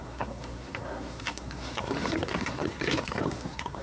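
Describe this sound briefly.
Messy eating at a dinner table.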